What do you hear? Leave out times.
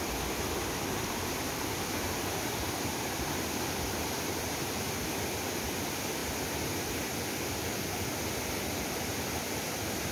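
A muddy river in flood after heavy rains, rushing fast: a steady, unbroken noise of fast-moving water.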